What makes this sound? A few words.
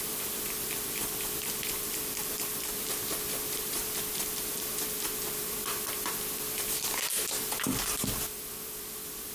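plastic wrapper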